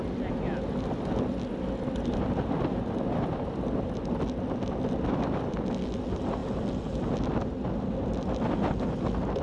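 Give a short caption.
Wind rushing over a handlebar-mounted camera's microphone on a road bike at race speed, with a steady low drone and frequent small knocks and rattles.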